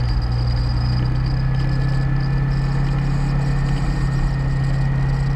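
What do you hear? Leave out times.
Motorcycle engine running at a steady cruise, with a constant rush of wind and road noise.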